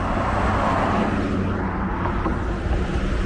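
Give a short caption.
City street traffic.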